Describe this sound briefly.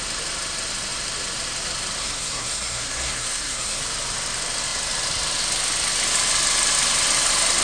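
Mercedes-Benz C200 Kompressor's supercharged four-cylinder engine idling with a steady, hissy running sound.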